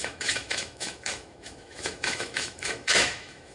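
Tarot deck being shuffled by hand: rapid runs of light card clicks and flicks, several a second, pausing briefly near the middle, with one louder snap of the cards about two and a half seconds in.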